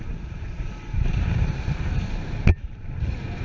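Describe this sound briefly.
Wind buffeting a head-mounted camera's microphone, a gusty low rumble.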